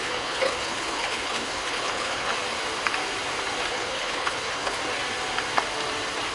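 Cubes of tofu deep-frying in hot oil in a wok: a steady sizzle with scattered sharp pops of spattering oil, about one every second or two.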